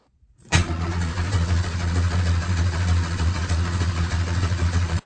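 A loud engine starts suddenly about half a second in and runs steadily with a deep low rumble, then cuts off abruptly just before the end.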